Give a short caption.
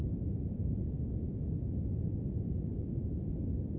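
Padded white noise: a steady, slightly muffled rush of noise with the hiss of its top end cut away, leaving a deep, even rumble that does not change.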